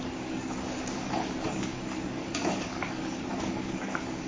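A perforated steel ladle stirring thick chicken curry in a stainless steel pot: wet scraping and a few light metal-on-metal clinks, the sharpest near the end, over a steady low hum.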